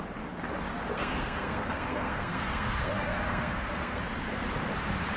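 Steady rushing noise of an ice hockey player skating, skate blades on the ice and wind over the body-worn camera's microphone.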